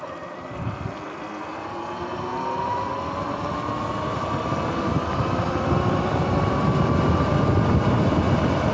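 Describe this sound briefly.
Sur-Ron X electric dirt bike's motor whining under way.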